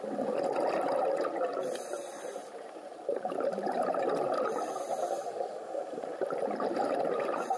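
Scuba regulator breathing heard underwater: a short hissing inhale about every three seconds, three times, each followed by a longer bubbling exhale.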